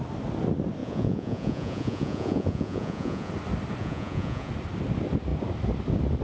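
Storm surf: heavy waves breaking and foaming water washing up over a shingle beach, with wind buffeting the microphone.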